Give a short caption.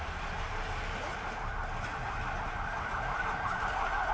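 Emergency vehicle siren in a fast yelp.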